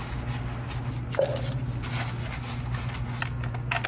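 Sharp clicks and knocks of hand tools and ignition-coil parts being handled in an engine bay, over a steady low hum. The loudest click comes about one and a half seconds in, and two more follow close together near the end.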